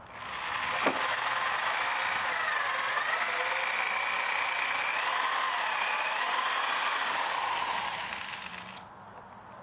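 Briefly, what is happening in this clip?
Electric drill boring out a tailgate strap bracket rivet.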